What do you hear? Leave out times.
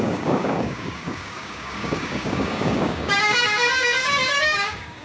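A decorated bus passing close by and pulling away.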